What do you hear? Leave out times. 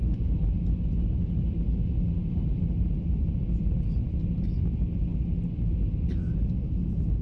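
Steady low rumble of a Taiwan High Speed Rail 700T train running, heard from inside the passenger car.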